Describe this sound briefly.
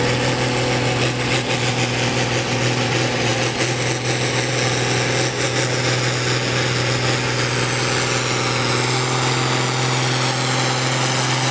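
Farm tractor's diesel engine working hard under load, pulling a weight-transfer sled, running steadily and loud.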